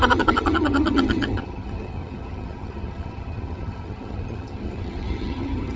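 A steady low hum, opening with a quick rapid run of short sounds in about the first second and a half.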